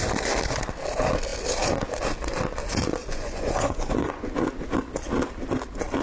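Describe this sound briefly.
Shaved ice being bitten and chewed: many quick, crisp crunches and crackles of the frozen ice, one after another.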